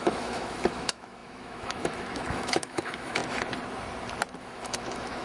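Irregular sharp clicks and knocks, about nine of them, thinning out near the end, over a steady low hum.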